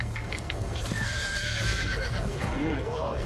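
Horse neighing: one wavering whinny about a second in, lasting about a second.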